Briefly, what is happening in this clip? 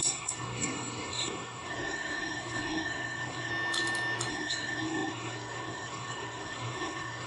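Sharp clicks and knocks of small metal parts as an RC winch is seated on a metal crawler bumper by hand.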